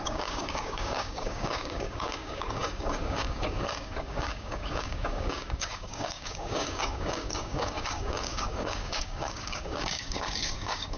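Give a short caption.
Close-up chewing and crunching of spoonfuls of a seedy passion fruit mixture: a dense run of small crisp crunches, broken by two abrupt silent gaps.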